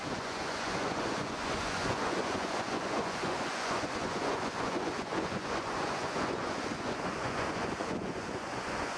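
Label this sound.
wind and surf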